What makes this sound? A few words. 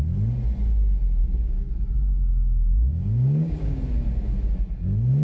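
car engine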